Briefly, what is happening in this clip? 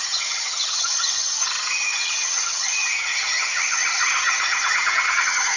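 Woodland nature ambience: several birds calling.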